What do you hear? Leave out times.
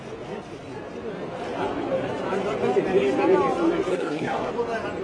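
Crowd chatter: several people talking over one another, with no single clear speaker.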